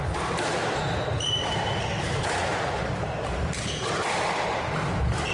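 Squash rally: a squash ball thudding against the court walls and being struck by rackets, with a few short, high squeaks of court shoes on the wooden floor, the clearest about one and a half seconds in.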